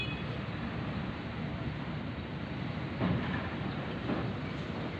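Diesel dump truck engine running as the truck rolls down a ferry's steel bow ramp, a steady low rumble with rattling.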